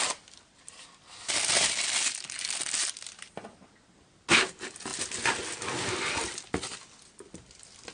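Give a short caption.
Paper and plastic packaging being handled: a paper leaflet rustling and plastic wrapping crinkling in several bursts.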